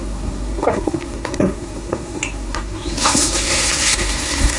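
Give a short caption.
Close-miked mouth sounds of eating a chocolate-coated Magnum ice cream bar off its wooden stick: scattered wet clicks and smacks.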